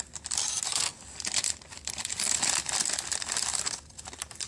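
Crinkly plastic snack bag being cut open with scissors and handled, giving an irregular run of sharp crackles that is loudest about a second in and dies down near the end.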